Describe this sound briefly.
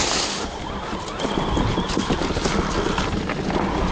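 Irregular knocking and rattling over a steady rumble, as of moving along a rough trail.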